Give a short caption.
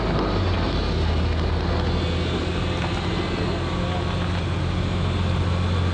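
Heavy diesel engines of a tracked excavator and a crawler dozer running hard as the dozer pulls the stuck excavator on a tow strap.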